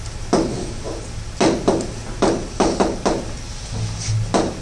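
Irregular sharp taps and clicks of writing on a board, about ten strokes in quick clusters, over a low steady room hum.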